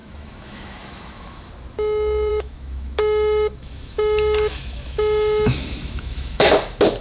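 Phone busy signal: four evenly spaced beeps of one steady low tone, each about half a second long, meaning the call can't go through because the other line is busy. Near the end come two short, loud noisy bursts.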